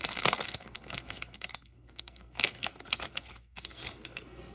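Clear cellophane bag crinkling as it is opened and handled, a dense run of crackles in the first second, then scattered ones.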